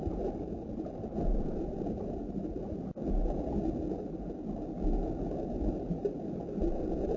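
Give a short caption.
Nano reef aquarium water circulation.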